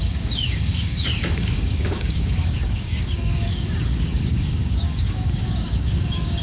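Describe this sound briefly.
Chickens clucking in short scattered calls.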